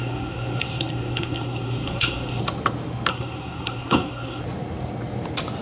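Scattered small sharp clicks and taps of a RAM module and the motherboard's plastic memory slot as the module is handled and pushed home, the sharpest click a little past four seconds in, over a faint steady low hum.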